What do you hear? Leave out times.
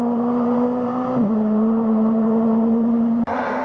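Škoda Fabia S2000 rally car's 2.0-litre naturally aspirated four-cylinder engine at full throttle. It climbs through the gears with quick upshifts, and a few times lifts off and blips the throttle on downshifts for corners before pulling hard again.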